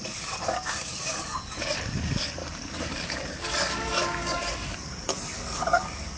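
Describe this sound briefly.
Spatula stirring and scraping a thick onion-and-spice paste as it fries in a metal kadai, with irregular scrapes and clicks against the pan.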